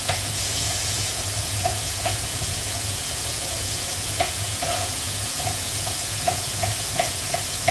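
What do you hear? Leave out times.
Oil sizzling steadily in a frying pan of carrots.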